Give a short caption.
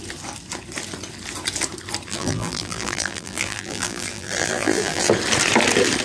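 Disposable plastic gloves crinkling as a fried chicken drumstick is handled and eaten close to the microphone. Scattered sharp crackles and crunches punctuate it.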